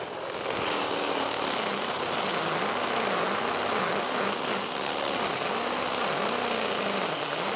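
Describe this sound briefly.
Mollar MLR-CID20500-U cordless impact drill boring a 20 mm masonry bit into concrete in hammer mode, running steadily under heavy load.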